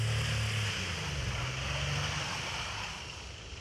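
SUV engine revving as the vehicle spins circles in snow. The engine note eases off about a second in and picks up again near the end, where there is one sharp click.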